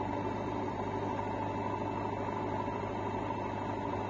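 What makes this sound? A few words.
diesel engine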